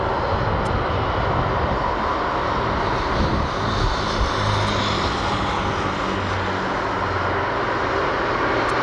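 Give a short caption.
Airbus A330F freighter's jet engines running steadily as the aircraft moves along the runway, a continuous jet noise with a low rumble underneath.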